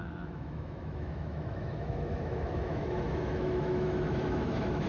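A train approaching, its rumble growing steadily louder.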